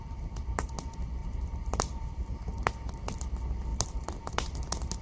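Small just-lit fire of dry grass and twigs crackling, with irregular sharp pops over a low rumble.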